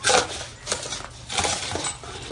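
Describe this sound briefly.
A Labrador puppy pushing and knocking a metal food bowl about on a tile floor: irregular metallic clattering and clanks, in bursts with quieter gaps between.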